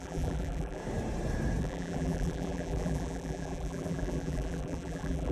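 Gusty wind buffeting the microphone over the low rumble of an ANA Boeing 777's jet engines on approach, in a typhoon crosswind. The rumble grows louder under half a second in and keeps surging unevenly.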